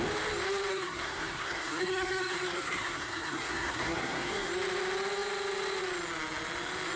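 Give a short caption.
FPV racing quadcopter's electric motors and propellers whining, heard from its onboard camera, with a steady hiss of air.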